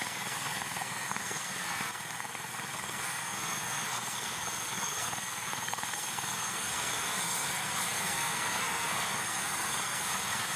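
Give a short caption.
Airbus H145 (EC145 T2) rescue helicopter running on the ground with its main rotor turning. It makes a steady turbine whine over the rotor and engine noise.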